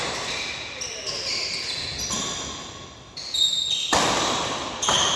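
Badminton rally: about four sharp racket strikes on the shuttlecock, echoing in the hall, with short high squeaks of shoes on the court floor between them.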